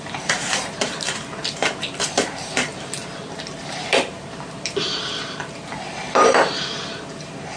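Fingers mixing rice on a stainless steel plate, with soft scattered clicks of food and nails on the metal. Near the end a small steel bowl clinks twice against the plate as curry is poured onto the rice.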